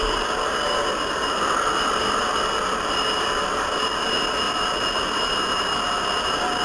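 Hair dryer running steadily: an even rush of blown air with several steady high whining tones from its fan motor over it.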